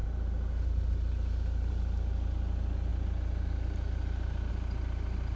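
Four-wheel-drive vehicle's engine running steadily, heard from inside the cab as an even low rumble.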